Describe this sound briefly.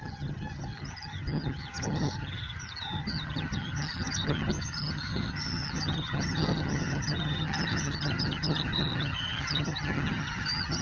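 A large flock of geese honking, many calls overlapping without a break.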